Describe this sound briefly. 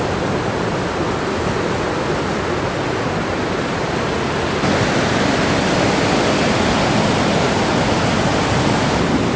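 Ocean surf: waves breaking and washing up the beach in a steady rush.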